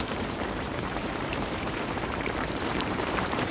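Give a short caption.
Braised kimchi bubbling in a pot.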